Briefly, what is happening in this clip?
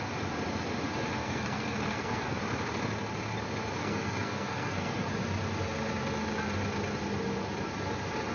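Escort tractor's diesel engine running steadily, heard close to its upright exhaust stack from the driver's seat.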